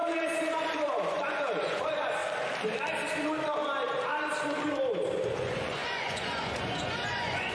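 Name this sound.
crowd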